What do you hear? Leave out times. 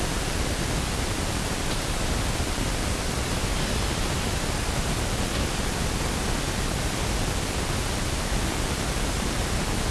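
Steady, even hiss of recording noise from the microphone and recording chain, with no other sound.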